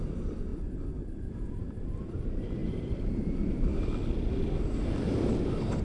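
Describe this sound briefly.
Wind buffeting the action camera's microphone in flight under a tandem paraglider: a loud low rumble that swells and eases in gusts.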